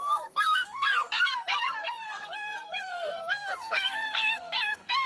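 A litter of Alaskan malamute puppies howling together: many high-pitched howls and yips overlapping, each rising and falling in pitch.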